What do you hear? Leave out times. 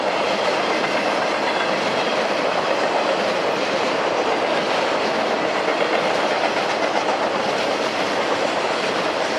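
Autorack cars of a CSX freight train rolling steadily past, steel wheels clicking over the rail joints.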